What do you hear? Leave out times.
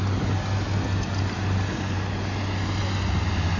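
Heavy diesel engine of earthmoving machinery running steadily, with a deep drone that pulses in loudness.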